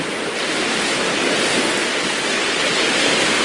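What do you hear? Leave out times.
Ocean waves washing onto a beach.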